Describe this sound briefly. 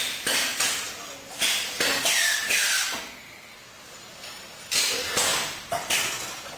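Automatic tubular-bandage rolling and cutting machine running.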